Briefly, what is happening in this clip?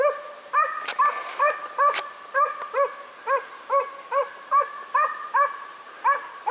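A hunting hound baying on a hare's trail.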